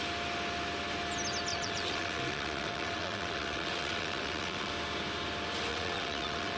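Concrete mixer truck's diesel engine running steadily with a low rumble while its drum pours concrete down the chute, a steady high whine held over it throughout.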